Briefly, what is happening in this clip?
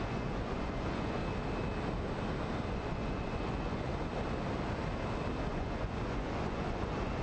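Skywalker FPV model plane in flight, heard from its onboard camera: loud steady wind rush over the microphone, with the electric pusher motor and propeller giving a faint steady high whine underneath.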